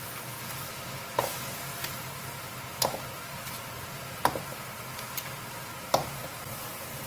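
Glutinous rice balls (tangyuan) dropped one at a time into hot water in a wok: four short plops about a second and a half apart, over a steady background hiss.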